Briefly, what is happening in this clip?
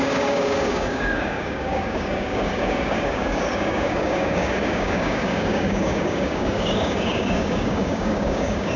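A train moving on the tracks: steady rumbling rail noise with high whining and squealing tones from the wheels.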